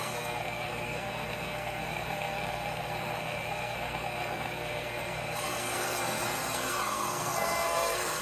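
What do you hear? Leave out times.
Table saw running steadily at full speed, a continuous whirring with a low motor hum.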